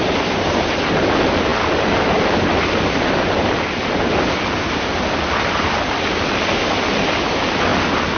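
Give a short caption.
Steady wind rush on the microphone mixed with the hiss of skis sliding and carving on groomed snow during a downhill run.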